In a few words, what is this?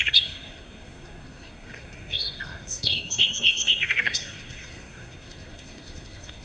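songbird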